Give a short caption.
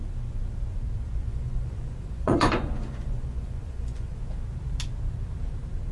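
Scattered knocks and clunks of things being handled.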